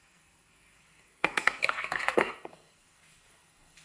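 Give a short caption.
A metal spoon scraping and clinking against ceramic mugs in four short bursts, the third a quick run of sharp clinks.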